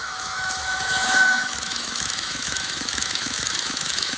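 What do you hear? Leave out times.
HO scale model train running on its track: a steady rushing noise of wheels rolling on the rails with a faint motor whine.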